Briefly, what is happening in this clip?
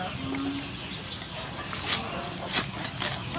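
Cleaver crunching through the crisp crackling skin of roast pork on a wooden board.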